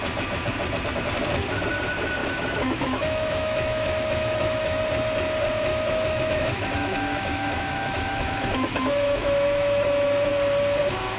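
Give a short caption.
Atomic U300 3D printer printing.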